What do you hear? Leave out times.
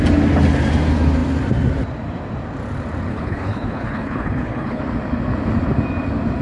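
Street traffic.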